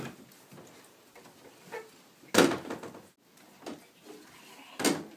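Closet doors being opened and shut: a few knocks and thuds, the loudest about two and a half seconds in, with quieter scraping and handling noises between.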